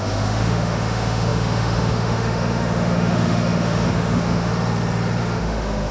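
Powertrac Euro 50 tractor's diesel engine running steadily while it pulls a loaded trailer through deep mud. Its note changes about five and a half seconds in.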